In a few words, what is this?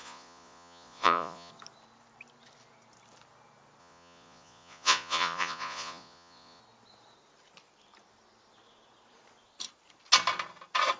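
griddle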